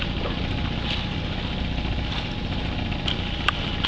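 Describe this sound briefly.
Boat engine running steadily while the boat moves across calm sea.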